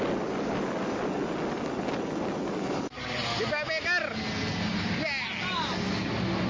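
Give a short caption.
Motorcycle riding noise with wind buffeting the microphone, an even rush of engine and road sound while travelling in a group of motorbikes.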